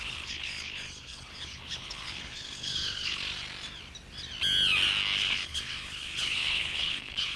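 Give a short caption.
Large mixed flock of shorebirds and seabirds calling.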